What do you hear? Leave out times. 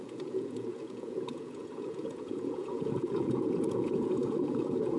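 Scuba diver's regulator breathing heard underwater.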